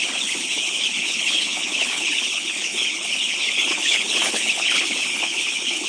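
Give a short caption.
A large flock of 15-day-old broiler chicks peeping in a dense, continuous chorus.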